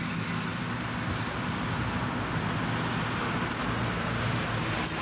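Steady road-traffic noise: a low engine hum under a wash of noise that swells a little near the end, as a vehicle passes.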